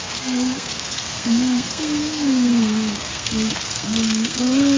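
Heavy hurricane rain falling steadily and dripping off a roof eave, with a voice humming a few short, low notes over it, some of them sliding down in pitch.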